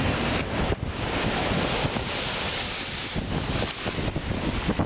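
Strong gale wind buffeting the microphone over heavy storm-surge surf breaking against a seawall, a continuous rushing noise with an irregular rumble.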